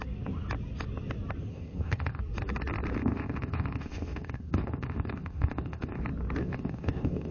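Zierer Force Two family roller coaster train rolling along its steel track: a steady low rumble of the wheels with rapid irregular clicking and rattling. Wind buffets the camera microphone.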